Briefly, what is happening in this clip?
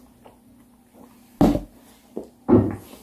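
A person eating soft fruit chunks from a plastic cup: chewing and mouth sounds.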